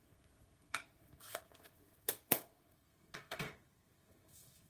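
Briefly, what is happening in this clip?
Hands handling card-stamping supplies on a tabletop: a run of sharp clicks and taps from an ink pad case and paper.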